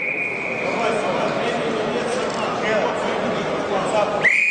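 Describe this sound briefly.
Wrestling referee's whistle: two long, steady, high blasts.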